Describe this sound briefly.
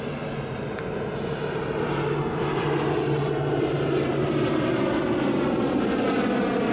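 ATR 72-500 twin-turboprop climbing out overhead.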